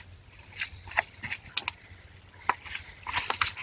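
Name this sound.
undergrowth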